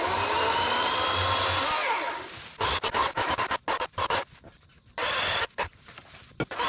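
Greenworks Pro 80V brushless cordless electric chainsaw cutting through a small tree trunk, its motor pitch shifting under load for about three seconds. After that it runs in short, choppy bursts with brief gaps between them.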